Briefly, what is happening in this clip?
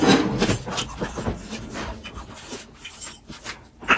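Dishes and food packets being handled on a table: a plate scraping as it slides across the table mat and small plastic sauce sachets crinkling, in irregular rubbing and rustling strokes.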